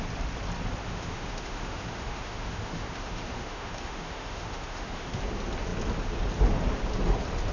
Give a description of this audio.
A thunderstorm with heavy rain that almost washed out my recording kit. Recorded with a Sound Devices Mix Pre 6 II and 2 Sennheisre MKH 8020s.